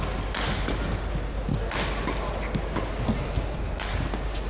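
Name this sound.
badminton shuttlecock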